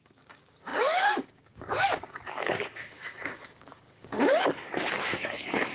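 Zip on a padded fabric stove carry case being pulled open in three strokes: short pulls about one and two seconds in, then a longer pull from about four seconds in.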